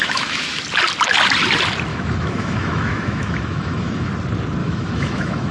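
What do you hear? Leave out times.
Stand-up paddle strokes.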